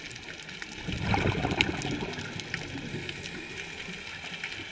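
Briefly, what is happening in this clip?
Scuba diver breathing through a regulator underwater.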